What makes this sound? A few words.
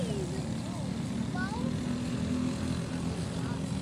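go-kart engine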